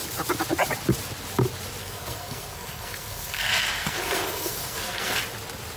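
A goat gives a short, wavering bleat, then come two sharp knocks. Feed then pours from a plastic bucket into a rubber tire feeder as a rushing hiss lasting nearly two seconds.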